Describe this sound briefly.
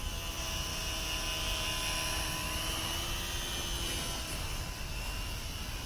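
Small electric motor and propeller of a micro RC plane, with the motor and prop taken from a Hobbyzone Champ, whining in flight. The pitch rises and falls again and again as it flies.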